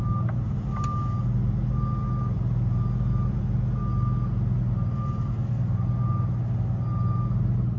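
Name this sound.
backup alarm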